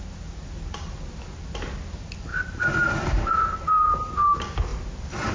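A person whistling a short phrase of a few held notes that step down in pitch, from about halfway through for roughly two seconds.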